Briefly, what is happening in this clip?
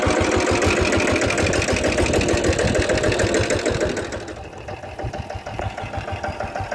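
A small farm tractor's engine running with a rapid, even chugging beat as it drives over a ploughed field.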